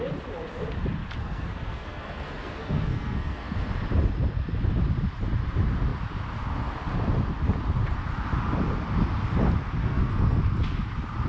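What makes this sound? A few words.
wind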